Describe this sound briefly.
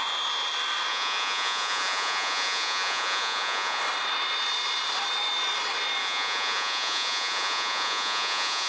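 Aircraft engines running loudly and steadily, a high whine over a broad rushing noise.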